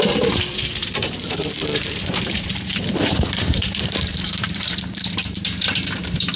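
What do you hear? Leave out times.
Water splashing and trickling as raw chicken pieces are swirled by hand in a plastic bucket of water and lifted out dripping, with scattered clicks and a few sharper knocks.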